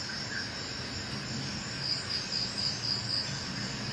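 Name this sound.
insect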